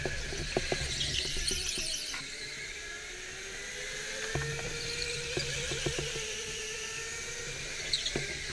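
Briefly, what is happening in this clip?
Electric go-kart motor whining, its pitch rising and falling with speed, with tyres squealing on the concrete track through the corners.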